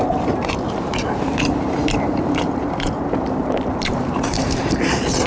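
Close-up crunching of crispy fried chicken batter being bitten and chewed, a rapid irregular series of sharp crackly crunches.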